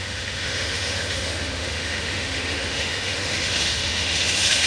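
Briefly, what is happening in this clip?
Amtrak passenger train rolling past with a steady rumble.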